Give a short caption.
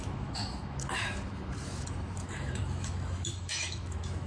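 Metal fork clinking and scraping on a ceramic plate while the last noodles are gathered up, with a few louder slurps as they are eaten straight off the plate.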